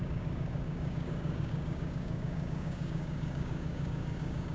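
Large Claas tractor's diesel engine running at a steady low drone as the tractor drives slowly toward the listener.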